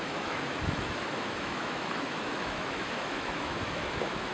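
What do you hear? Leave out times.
Steady wash of sea surf breaking around coastal rocks, with a few brief low buffets of wind on the microphone.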